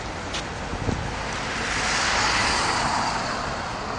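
A car passing on the street, its tyre and engine noise swelling to a peak about halfway through and then fading, over a steady background of town traffic. A short knock comes about a second in.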